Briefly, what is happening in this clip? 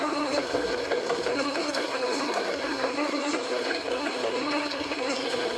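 Electric drive motor and gearbox of a radio-controlled model running steadily, a constant whine with a fast mechanical flutter, broken by a couple of low thuds.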